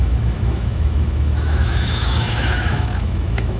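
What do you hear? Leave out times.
Black Sharpie permanent marker drawn across mixed media sketchbook paper in long strokes.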